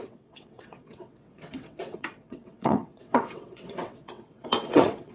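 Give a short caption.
A child's plastic training chopsticks clicking and scraping on a plastic plate.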